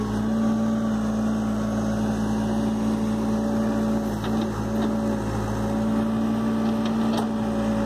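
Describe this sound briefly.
New Holland backhoe loader's diesel engine running steadily under load while the backhoe arm digs, a constant hum whose higher whine wavers slightly in pitch.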